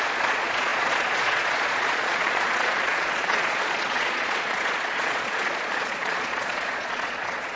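A crowd applauding steadily, thinning out and fading near the end.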